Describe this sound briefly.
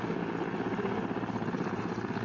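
Mil Mi-171Sh military helicopter running steadily at power, the sound of its twin turboshaft engines and five-blade main rotor, as it lifts off the ground into a low hover.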